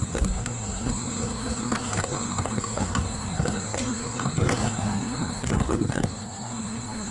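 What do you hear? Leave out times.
Irregular clicks and knocks of hands handling wires and the contactor in a condensing unit's electrical panel, over a steady high-pitched insect drone.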